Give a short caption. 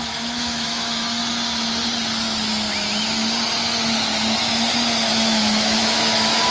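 Pulling tractor 'Pro-Fox' running flat out under load as it drags the sled down the track: one steady, high engine note under a loud rushing noise.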